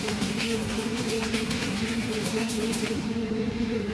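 A steady low hum, with faint light clicks and taps over it.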